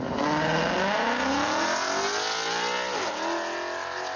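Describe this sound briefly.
Drag cars launching off the line at full throttle.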